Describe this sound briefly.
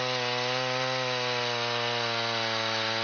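Vintage Husqvarna two-stroke chainsaw at full throttle, cutting through a large log.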